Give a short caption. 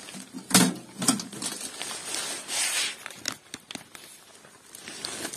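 A sheet-steel tent wood stove being handled and unpacked: irregular light metal clinks, knocks and scrapes as its parts are pulled out and fitted.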